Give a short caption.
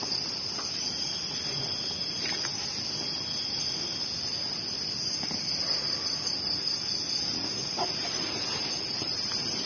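Crickets and other night insects trilling steadily in one constant high note.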